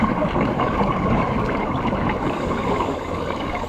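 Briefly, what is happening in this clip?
Underwater sound of a scuba diver's regulator and exhaled bubbles: a steady muffled bubbling and gurgling.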